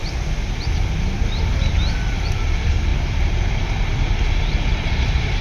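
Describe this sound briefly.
Steady low rumble.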